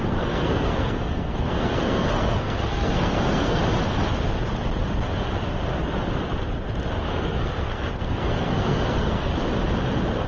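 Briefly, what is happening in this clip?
Loud rush of airflow over the onboard camera microphone of an RC glider in flight.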